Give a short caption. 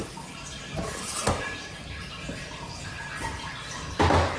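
A few sharp knocks and clatters of things being handled in a kitchen.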